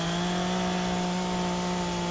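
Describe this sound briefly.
Stihl chainsaw cutting into wood, revving up to full throttle and dropping back to idle again and again as it makes short carving cuts.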